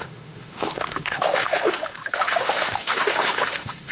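Water sloshing and splashing in a plastic tub as a hand swishes a plastic toy around to wash off the mud, irregular and starting about a second in.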